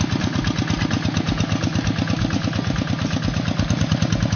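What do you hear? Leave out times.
Two-wheel hand tractor's single-cylinder diesel engine running steadily under load as it drags a blebes bladed roller through a flooded rice field, a fast even firing pulse throughout.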